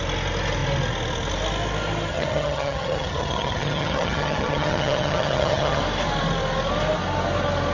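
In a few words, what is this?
tractor engine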